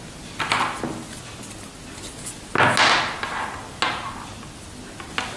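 Light knocks and clacks of a steel-buckled canvas watch strap and a watch case being handled and set down on a wooden tabletop: one about half a second in, a louder close pair about two and a half seconds in, then two fainter ones.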